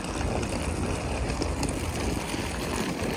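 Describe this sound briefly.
City street traffic, with cars and a lorry passing, under a low rumble of wind buffeting the microphone.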